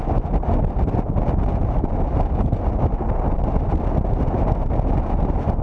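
Wind rushing and buffeting on the microphone of a camera mounted on the outside of a moving car, a steady low fluttering rush with the car's road noise underneath.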